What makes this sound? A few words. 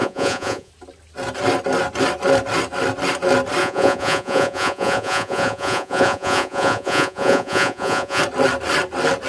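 hand saw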